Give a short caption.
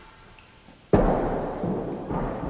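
A real tennis rally: racquet strikes on the hard ball and the ball thudding off the court's walls and penthouse roof, each impact echoing through the enclosed court.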